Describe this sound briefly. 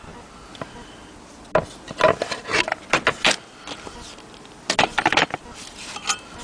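Cast-iron hand-crank wheel and frame of a Willcox & Gibbs sewing machine being handled and knocked against its wooden base: clusters of sharp clicks and knocks.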